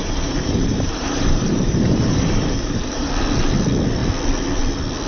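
Wind rushing over the camera microphone, with the steady rolling noise of mountain-bike tyres on asphalt, as the bike rides fast along a paved road.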